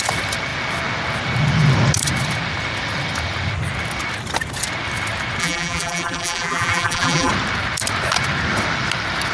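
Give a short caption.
Steady low outdoor background rumble, with a few light sharp clicks and taps as wire ends fitted with ferrules are handled and worked into an electrical connector.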